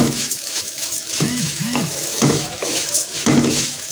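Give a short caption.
Wooden spoon stirring vermicelli as it fries in ghee in an aluminium wok. There are repeated scraping strokes against the metal over a steady light sizzle.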